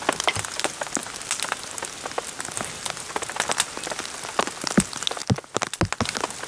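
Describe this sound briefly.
Raindrops tapping irregularly on a tarp shelter, with a small campfire crackling.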